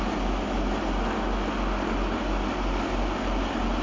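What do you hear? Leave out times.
Diesel engines of heavy road machinery, a John Deere 772D motor grader and a Dynapac CC-422 vibratory roller, running steadily as they spread and compact fresh gravel, with a steady low throb underneath.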